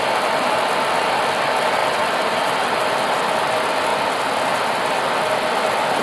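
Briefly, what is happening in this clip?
Steady cockpit noise of an Airbus A320 on final approach: a continuous rush of airflow over the airframe with the engines' hum underneath, unchanging throughout.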